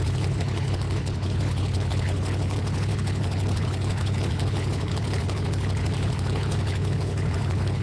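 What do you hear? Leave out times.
A street-race car's engine idling with a steady deep rumble.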